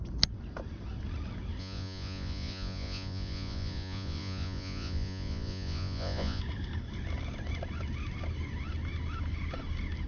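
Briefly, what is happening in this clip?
Steady low rumble of water and air around a small boat.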